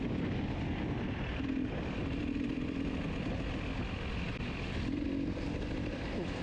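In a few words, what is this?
dirt bike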